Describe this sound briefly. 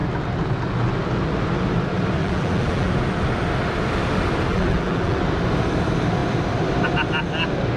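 Automatic car wash air-dryer blowers running, heard from inside the car.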